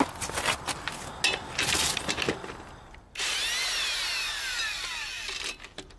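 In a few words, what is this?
impact wrench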